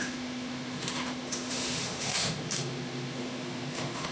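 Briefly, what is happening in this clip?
Metal tools and engine parts clicking and clinking irregularly as a Honda GX120's cylinder head and rocker arms are worked on by hand, over a steady low hum.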